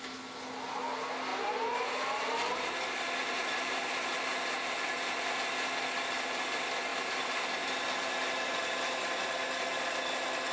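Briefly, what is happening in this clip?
Clausing Colchester 21-inch lathe running, its motor giving a steady hum.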